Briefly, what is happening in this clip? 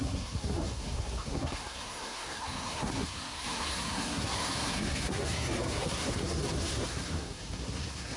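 Cars driving through a flooded ford: the water is pushed aside and thrown up in splashes and spray.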